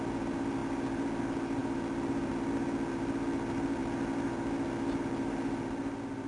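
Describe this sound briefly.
Steady machine hum: a low drone with a fainter, higher steady tone above it.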